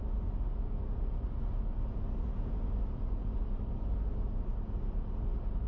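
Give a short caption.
Steady road noise of a car cruising at highway speed, heard from inside the cabin: a low rumble of tyres and engine.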